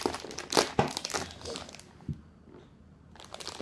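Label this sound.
plastic packet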